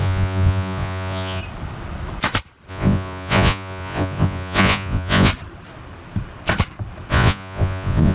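Pneumatic nail gun firing nails through a pallet-wood strip into a plywood box: about a dozen sharp shots, mostly in quick pairs, roughly one pair every second or so from about two and a half seconds in.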